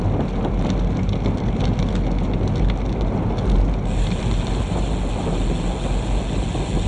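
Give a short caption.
Wind buffeting the microphone of a bike-mounted Garmin VIRB action camera while cycling at about 30 km/h on wet roads: a steady low rumble.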